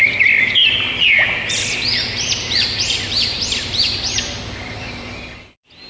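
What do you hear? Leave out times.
Birds singing.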